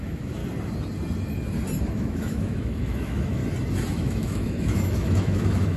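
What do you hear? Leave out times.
Freight cars of a long CSX intermodal train rolling steadily past: a continuous low rumble of steel wheels on rail, with a few sharp clacks as wheels cross rail joints.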